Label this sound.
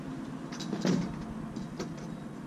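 wooden fence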